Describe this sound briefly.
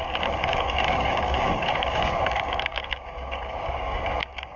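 Wind buffeting the microphone with a heavy low rumble, over the steady rolling noise of wheels on a paved path, broken by occasional sharp knocks.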